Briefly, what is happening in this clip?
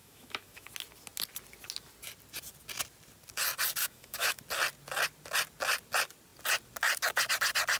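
Felt-tip marker scribbling on paper in runs of rapid back-and-forth scratchy strokes, with short pauses between runs. There are a few light ticks before the scribbling starts.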